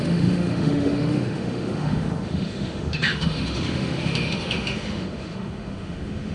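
Night street ambience: a steady low hum of city traffic, with faint voices in the first second or two and a run of short, high clicks about three to five seconds in.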